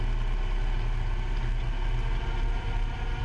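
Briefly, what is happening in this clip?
Honda Pioneer 700-4 side-by-side's single-cylinder engine running steadily under way, its pitch drifting gently up and down, over a strong low rumble.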